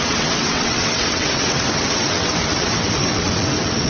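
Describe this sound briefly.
C-130 Hercules four-engine turboprops taxiing, propellers spinning.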